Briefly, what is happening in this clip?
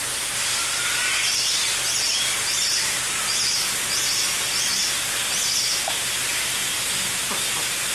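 Waterfall rushing with a steady hiss of falling water.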